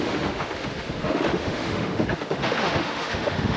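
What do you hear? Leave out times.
Wind buffeting the microphone over the steady rush and splash of water along the hull of a small open sailing dinghy under way in a choppy sea.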